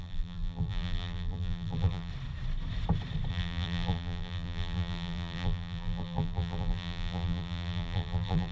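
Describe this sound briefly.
Heavy wind buffeting the microphone with a steady, loud rumble, over water rushing and splashing along the hull of a sailboat heeled hard in gusty wind, with scattered short slaps of spray.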